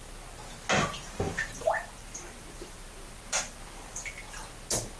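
Small water drips and splashes in a bathtub as a jointed lure is drawn through the water: about six short sharp ticks and plops, a couple with a quick rising pitch, over near silence.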